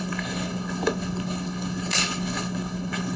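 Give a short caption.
Small children's safety scissors cutting a king crab leg's shell: a couple of faint snips.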